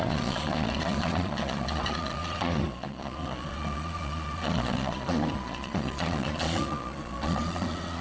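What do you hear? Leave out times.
Garbage truck's diesel engine revving up and down to drive the hydraulics of the front-mounted carry can's automated arm, with a whine that rises and falls with each rev. Clunks and bangs come as the arm dumps a plastic cart and grabs bulky items.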